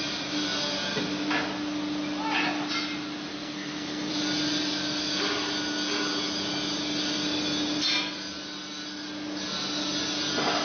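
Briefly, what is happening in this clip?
Workshop machinery noise: a steady machine hum under a constant noisy wash.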